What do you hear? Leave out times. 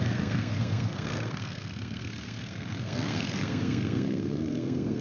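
Vintage motocross motorcycles racing, engines revving hard.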